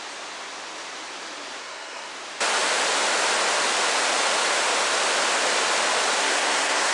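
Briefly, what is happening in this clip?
Jōren Falls' waterfall rushing in a steady roar.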